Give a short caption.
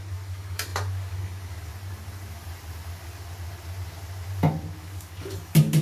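Leafy greens cooking in a steel wok with a steady wet sizzle over a low hum.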